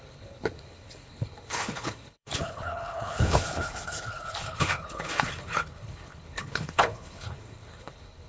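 A rooster crows once, a long held call beginning about two and a half seconds in that falls slightly at the end, among scattered light knocks and steps.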